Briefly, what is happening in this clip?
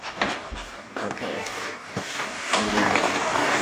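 A man breathing hard and straining as he carries a heavy cardboard box.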